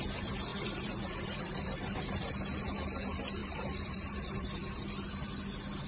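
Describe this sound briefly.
Powder filling machine with a dust collector running: a loud steady hiss over a low hum.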